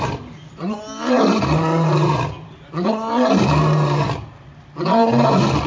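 Male lion roaring: four long, deep roars with short gaps between them, each rising and then falling in pitch.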